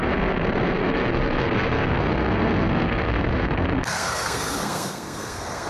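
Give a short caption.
Boeing 737 jet engines, very loud as the airliner passes low directly overhead on final approach, with wind buffeting the microphone.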